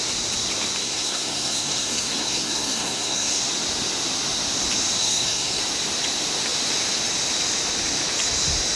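Steady high-pitched chorus of insects calling in the surrounding grassland, with one short click near the end.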